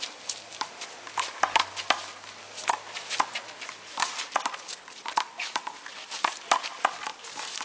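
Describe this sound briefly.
One-wall handball rally.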